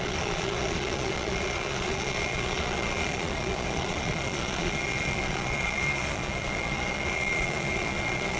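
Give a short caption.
Airliner's jet engines running steadily, a high whine over a lower hum and a broad rush of engine noise.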